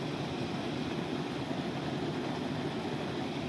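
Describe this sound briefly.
Steady, loud rush of flowing stream water, unchanging throughout.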